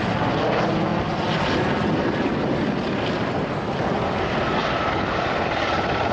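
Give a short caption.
AS 532 Super Puma helicopter flying a display, its main rotor and twin turbine engines making a steady, continuous noise.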